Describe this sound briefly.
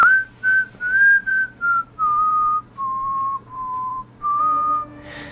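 A person whistling a slow tune: a run of held notes that step down in pitch.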